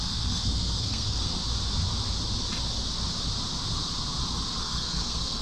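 Steady, high-pitched chorus of crickets, with a couple of faint clicks.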